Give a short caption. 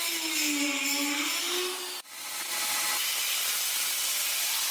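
Power grinding of a spring-steel sword blank: the steel hisses against a spinning grinding wheel over a whining motor tone that sags in pitch as the blade is pressed harder.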